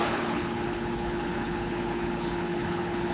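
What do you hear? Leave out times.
Hydraulic power unit of an Enerpat scrap metal baler running with a steady hum, its tone stepping to a different pitch several times.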